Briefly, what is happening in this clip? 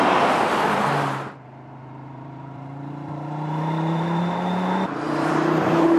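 Audi RS3's 2.5 TFSI five-cylinder engine accelerating hard, its note climbing steadily in pitch and growing louder.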